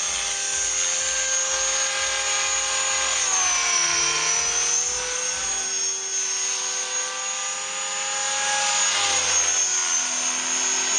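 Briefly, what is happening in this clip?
Electric Mini Titan E325 RC helicopter running at flying speed, a steady whine from the electric motor and drive with the main rotor, as it lifts off and flies.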